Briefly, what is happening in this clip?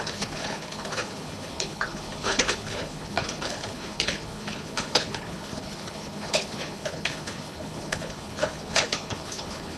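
Irregular small clicks and taps of plastic and metal parts being handled as a boombox's cassette deck mechanism is fitted back into its case.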